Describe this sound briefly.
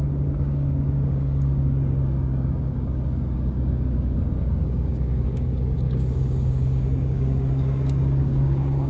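A car driving at speed: a steady engine drone that rises and falls a little in pitch, over a low rumble of road noise.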